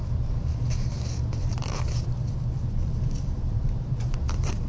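Hands working a coil zipper's pull through the opening in a cork panel: faint scattered rustles, scrapes and small clicks of cork and zipper being handled, over a steady low hum.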